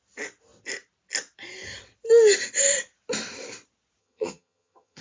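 A girl's stifled laughter: a string of short, breathy bursts with a couple of louder voiced ones about two to three seconds in.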